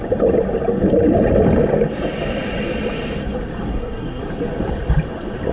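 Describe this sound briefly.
Scuba diver breathing through a regulator underwater: a burst of exhaled bubbles burbling.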